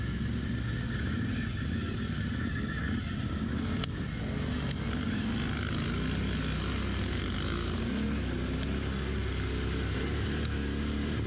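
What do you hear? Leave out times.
ATV engine running.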